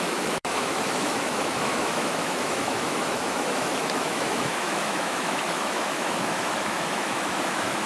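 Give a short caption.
River water rushing steadily over rocks.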